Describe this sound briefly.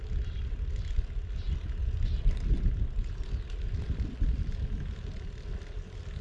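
Wind buffeting the microphone while riding a bicycle.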